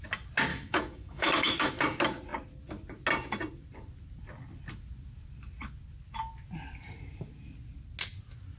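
Metal LS3 motor mount bracket clinking and knocking against the engine block and frame as it is trial-fitted by hand: a quick run of ringing metallic clanks about one and a half seconds in, then scattered lighter clicks and a single short ping.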